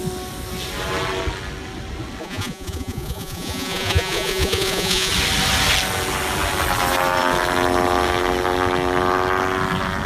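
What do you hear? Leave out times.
Radio-controlled model helicopter flying aerobatics.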